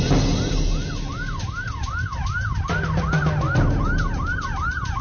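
Police car siren in a fast yelp, its pitch sweeping up and down about three times a second, starting about half a second in.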